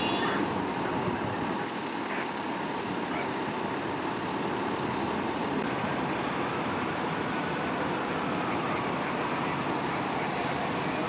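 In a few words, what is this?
siren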